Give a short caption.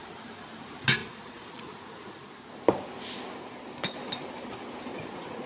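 Stainless steel plates and bowls clinking now and then as food is served and eaten by hand.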